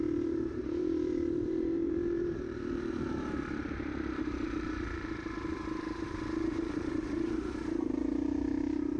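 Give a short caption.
Motorcycle engine running as the bike is ridden, its revs rising and falling repeatedly with the throttle.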